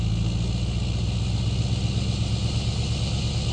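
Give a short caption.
Cold 6.6-litre LBZ Duramax V8 turbo diesel in a 2006 GMC pickup running steadily just after a cold start at well below zero.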